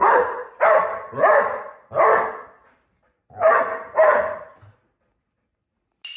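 Australian Shepherd barking six times: four quick barks, a short pause, then two more, loud enough to read 80 dB on a sound-level meter app. A brief faint high-pitched sound follows near the end.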